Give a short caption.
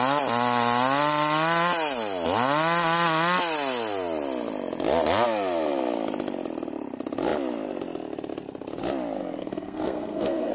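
Two-stroke Stihl chainsaw cutting through a sengon log at steady high revs.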